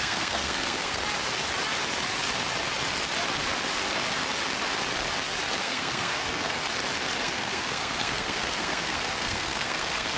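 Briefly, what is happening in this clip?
Super heavy rain pouring steadily, a dense hiss.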